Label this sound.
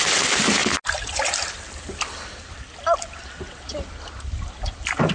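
canoe paddling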